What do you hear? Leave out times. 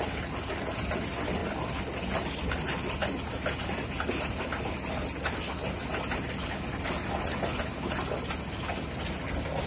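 Redlands baler running, driven by the tractor: its roller chains and sprockets give a steady clatter with many irregular clicks and knocks over a low machine drone.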